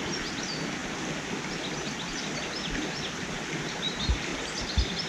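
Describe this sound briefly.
Outdoor ambience of steady wind noise with small birds chirping and singing throughout, and a few soft low thumps of wind on the microphone.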